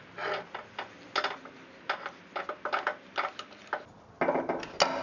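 A metal hand tool scraping and clinking against the rusted cast-iron body of a Wilton vise, in short, irregular strokes. A quicker run of louder scrapes comes near the end.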